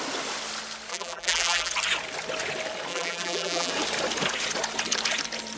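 Liquid pouring in a stream and splashing into a pool, with a crackling, trickling wash that grows louder about a second in.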